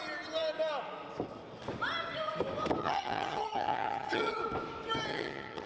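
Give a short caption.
Wrestling boots squeaking on the ring canvas again and again in short rising-and-falling squeals, with scattered thuds of bodies and feet on the ring mat, echoing in a gym hall.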